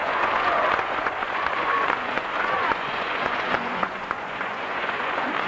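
Audience applauding, dense steady clapping with a few voices calling out over it.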